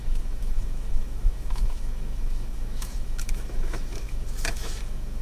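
A person biting into and chewing a slice of frozen ice cream pie with a chocolate crust: short, scattered crunching and mouth noises over a steady low hum.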